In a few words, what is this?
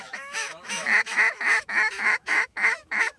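goose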